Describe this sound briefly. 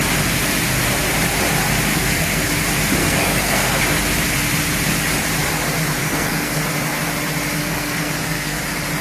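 Stainless-steel drum vegetable washing machine running: a steady machine hum under the hiss of water spraying from its nozzles into the drum.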